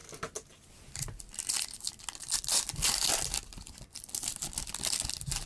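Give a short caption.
Foil trading-card pack wrappers being torn open and crinkled by hands in nitrile gloves, in irregular bursts of tearing and rustling foil.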